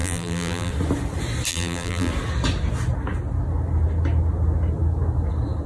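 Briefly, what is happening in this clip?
Masking tape and paper being peeled off a freshly painted motorcycle fender.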